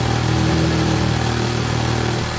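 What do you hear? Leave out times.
Industrial sewing machine running: a steady mechanical hum.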